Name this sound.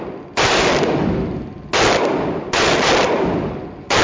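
pistol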